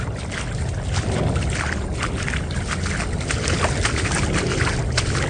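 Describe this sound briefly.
Footsteps splashing and squelching through shallow muddy puddle water, many short splashes, over a steady low rumble.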